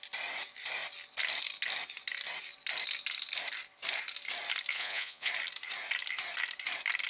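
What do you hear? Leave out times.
Aerosol spray can of filler primer hissing, released in many short bursts with a longer stretch of near-continuous spraying early on, as a first coat goes onto a plastic model hull.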